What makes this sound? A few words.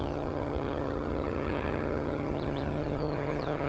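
airplane engine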